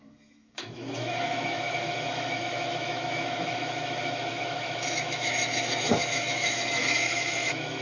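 Band saw running and cutting through a wooden fish decoy blank, starting abruptly about half a second in with a steady blade-and-motor sound and one sharp click about five and a half seconds in.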